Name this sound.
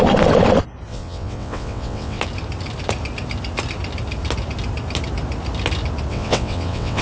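bicycle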